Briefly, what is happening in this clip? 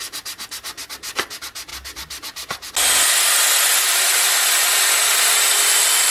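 Hand sanding of a black plastic coffee-machine panel, rasping back and forth in quick, regular strokes.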